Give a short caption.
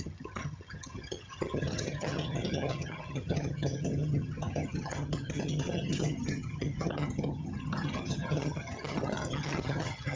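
Raindrops hitting the phone's microphone in sharp, irregular taps during a motorcycle ride in heavy rain.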